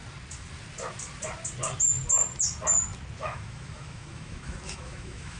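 A dog barking repeatedly, about seven short barks between a half and three and a half seconds in, with a few high chirps among the loudest of them.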